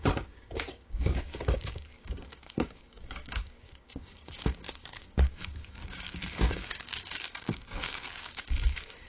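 Plastic packaging crinkling and tearing as trading cards are unwrapped and handled, with irregular sharp clicks and taps, the loudest a little past halfway.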